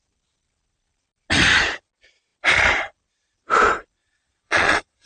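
A man breathing out hard four times, about a second apart, heavy breaths from exertion during exercise.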